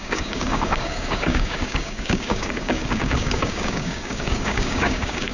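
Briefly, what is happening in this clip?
Mountain bike descending a dry, loose, rocky trail: tyres crunching over dirt and rock and the bike clattering over bumps, with dense irregular knocks throughout.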